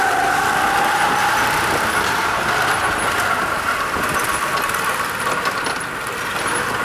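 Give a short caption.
Go-kart engines running, the kart's own engine buzzing under throttle with other karts close by.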